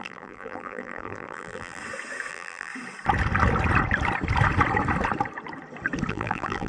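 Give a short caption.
Scuba diver breathing through a regulator underwater.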